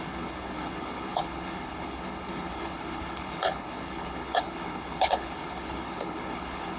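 Computer mouse and keyboard clicks: a handful of short, sharp clicks spaced a second or so apart, two of them in quick succession past the middle, over a faint steady hum.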